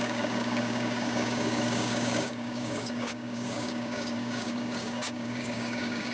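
Drilling machine's spindle running with a steady hum while its collet-held stubby brad point bit cuts sideways through wood, a continuous rasp of wood being milled out into a 5 mm mortise slot. The cutting gets slightly quieter about two and a half seconds in.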